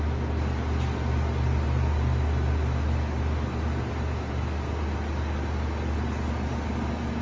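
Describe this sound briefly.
Steady low engine hum of a KTM diesel-hauled passenger train at the platform, running without letup.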